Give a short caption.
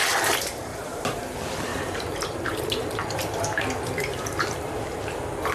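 Ripe mangoes being washed by hand in running water: a steady stream with scattered drips and splashes.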